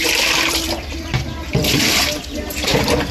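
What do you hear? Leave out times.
Hens clucking on and off in a yard, over the crackle of a wood fire burning under a simmering pan, with a few brief hissing surges now and then.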